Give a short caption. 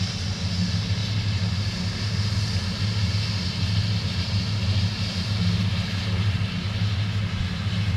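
Twin turboprop engines of a Jetstream 41 running steadily as the airliner taxis after landing.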